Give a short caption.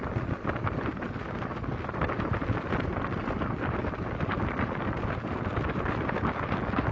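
Wind buffeting the microphone over the steady running noise of a moving vehicle.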